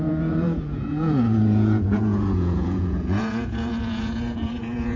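Volkswagen-engined race buggy running hard on a dirt track. The engine note drops about a second in, holds lower, then climbs sharply again a little after three seconds in.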